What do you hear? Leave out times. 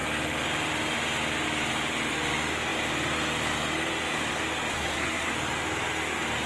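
Belarus 510 tractor's four-cylinder diesel engine running steadily at close range, hitched to a heavily loaded sugarcane trolley.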